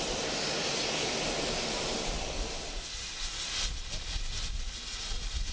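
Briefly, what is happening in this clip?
Steam hissing steadily from a GWR 'Hall' class 4-6-0 steam locomotive standing in steam.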